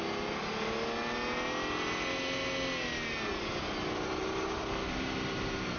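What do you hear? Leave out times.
Twin-turbo BMW engine, picked up by a microphone in the engine bay while the car is driven.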